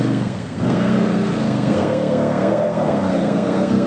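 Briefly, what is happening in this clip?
ATV engine revving up and down again and again, under load as the quad is worked through deep mud and water.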